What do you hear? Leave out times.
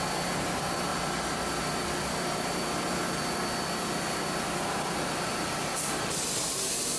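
R188 subway train standing in the station.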